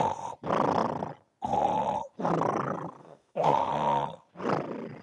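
A series of short, rough growling grunts, about one a second.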